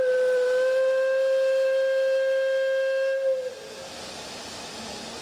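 Steam crane's whistle blowing one steady note for nearly four seconds, the warning that a lift is about to start, then cutting off sharply, leaving the hiss of escaping steam.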